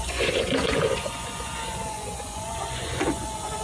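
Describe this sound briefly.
DIY emergency ventilator prototype cycling: its small 12 V DC gear motor whines steadily with a slightly wavering pitch.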